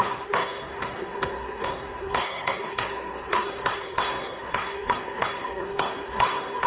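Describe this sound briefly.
Hand hammer striking a red-hot bar on an anvil, drawing out a tapered point.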